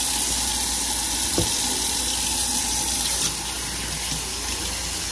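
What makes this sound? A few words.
faucet sprayer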